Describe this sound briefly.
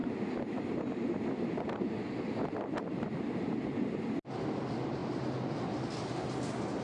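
Passenger train running on the rails, heard from on board by an open window: a steady loud rumble and rattle of the wheels on the track, with scattered clicks. The sound cuts off suddenly for a moment a few times.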